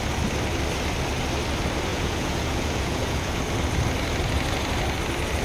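Heavy diesel engine of construction machinery running steadily at a low idle-like rumble.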